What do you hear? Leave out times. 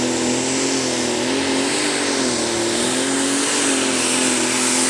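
Super Stock pulling tractor's turbocharged, methanol-fuelled engine running flat out during a pull, its note wavering up and down under a steady high turbo whine.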